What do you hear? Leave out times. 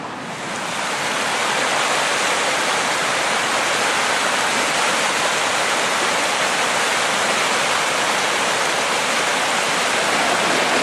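Steaming hot spring water falling and splashing over rocks.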